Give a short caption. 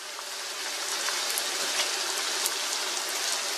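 Meat and onions sizzling as they fry in hot oil in a large cooking pot.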